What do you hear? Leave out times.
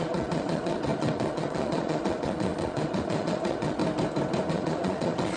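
CNY E960 computerized embroidery machine stitching a design through its hoop attachment: a rapid, steady chatter of needle strokes at an even pace.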